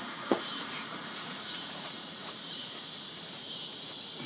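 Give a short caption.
Outdoor insect chorus.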